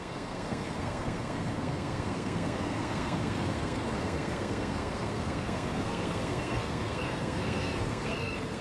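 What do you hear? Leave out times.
Ocean surf.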